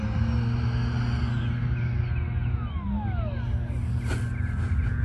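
Electric ducted fan of an RC foam jet whining, its pitch falling as it is throttled back to land.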